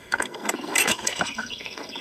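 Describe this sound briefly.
Camping gear being handled and packed onto a motorcycle's rear seat and rack.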